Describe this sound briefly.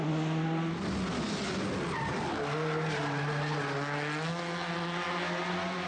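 Citroën Xsara WRC rally cars' turbocharged four-cylinder engines revving hard and dropping back through gear changes as the cars power through corners, in several separate passes. Tyre noise is heard at times.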